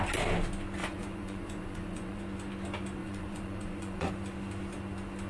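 Steady electrical hum with fast, faint, even ticking from the electric hot plate heating a pot. A loud, sharp clatter comes about half a second in, and a single knock about four seconds in.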